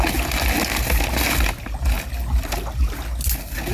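Plastic bags and bait packets rustling and crinkling as they are handled, in irregular crackles, over a steady low rumble.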